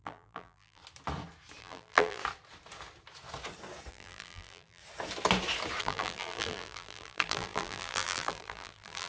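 Scissors snipping and plastic packaging crinkling and rustling as a doll is cut and pulled free of its box insert. Scattered sharp clicks at first, then a denser, louder stretch of crinkling from about five seconds in.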